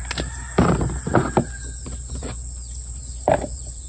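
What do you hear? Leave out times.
A plastic basin set down on a concrete slab and handled.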